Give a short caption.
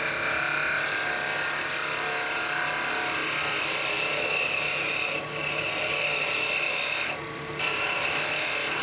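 Wood lathe running with a steady hum while a hand-held turning tool cuts the spinning wooden spindle blank in repeated passes.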